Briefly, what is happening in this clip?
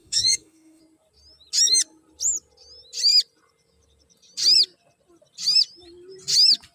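Olive-backed sunbird chirping: sharp high chirps broken by long rapid trills.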